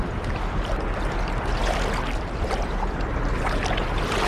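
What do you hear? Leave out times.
Sea water lapping and slapping against the plastic hull of a Hobie Pro Angler kayak under way, a steady wash broken by frequent small splashes. Wind rumbles on the microphone underneath.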